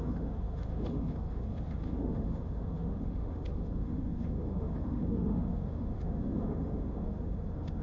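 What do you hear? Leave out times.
Ambience of an urban industrial canal: a steady low rumble of distant traffic and port activity that swells and eases slightly, with faint scattered ticks above it.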